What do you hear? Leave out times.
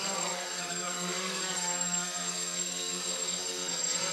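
A few faint taps.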